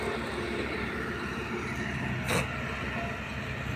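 Diesel engine of road-building machinery, the tractor pulling the water tanker or the road roller, running steadily with a low rumble. A brief sharp noise cuts in about two and a half seconds in.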